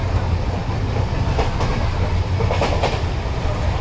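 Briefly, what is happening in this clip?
Shatabdi Express passenger coach running at speed: a steady rushing rumble with repeated clickety-clack clusters of wheels striking rail joints.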